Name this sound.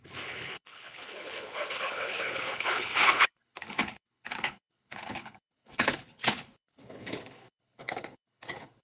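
dishes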